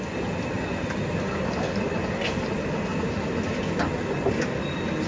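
Steady background rumble of street traffic, with a few faint clicks.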